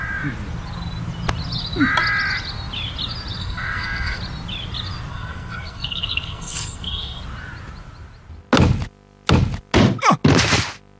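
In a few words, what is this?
bird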